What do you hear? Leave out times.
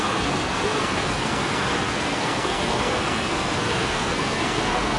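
Water spilling steadily over a low tiered stone cascade into a shallow pool, a continuous splashing rush.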